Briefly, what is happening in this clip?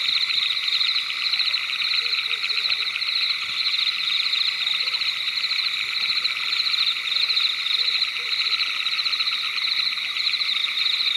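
Dense, steady chorus of high-pitched trilling animal calls.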